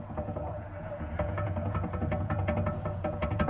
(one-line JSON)
{"title": "24 West Chiltern - Brookes Banner Flapping", "date": "2019-02-11 15:15:00", "description": "Waiting for students to return from a field recording exercise and finding the natural 'flapping' frequency of an advertising banner I'm sat next to in the cafe area. Mono contact mic recording (AKG C411) with SD MixPre6.", "latitude": "51.75", "longitude": "-1.22", "altitude": "98", "timezone": "GMT+1"}